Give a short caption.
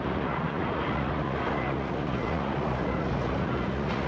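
Boeing 737-700 jet engines at takeoff thrust: a steady, dense jet noise as the airliner runs down the runway, lifts off and climbs away. A low steady hum is heard through the first part of the takeoff run.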